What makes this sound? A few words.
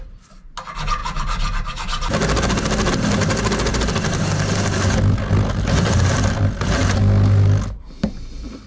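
hand tool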